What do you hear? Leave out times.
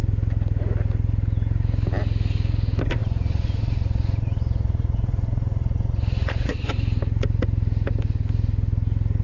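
Can-Am Ryker 900's three-cylinder engine idling steadily at a standstill. Over it come scattered clicks and knocks and soft rubbing close to the microphone as a cloth is worked over the machine.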